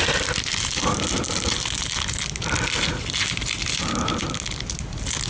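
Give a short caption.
Small plastic coin bag crinkling and tearing as it is unfolded by hand.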